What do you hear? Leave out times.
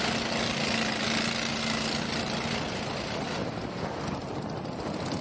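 Pro-Drive mud motors on jon boats running together, a steady engine drone over a rough noisy wash.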